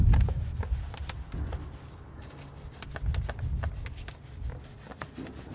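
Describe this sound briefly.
Detailing brushes scrubbing a foam-covered alloy car wheel: an uneven rubbing of bristles on the rim and spokes, with many small clicks.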